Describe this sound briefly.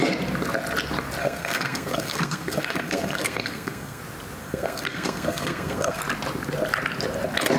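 A large mastiff chewing and crunching roast chicken and its bones, in a dense run of cracks and crackles.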